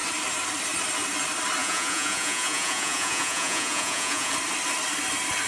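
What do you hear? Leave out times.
Band sawmill blade cutting lengthwise through a hard acacia log, a steady sawing noise over the running machine.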